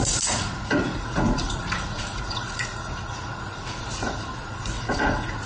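Wooden spoon stirring a thin sauce in a large stainless steel pot: the liquid sloshes, loudest just after the start, followed by several softer strokes and one sharp click about two and a half seconds in.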